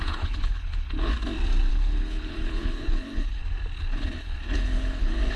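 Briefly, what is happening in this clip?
Dirt bike engine being ridden on a rough trail, its pitch rising and falling again and again as the throttle opens and closes, over a heavy low rumble. Short clattering knocks from the bike running over the uneven ground come through all along.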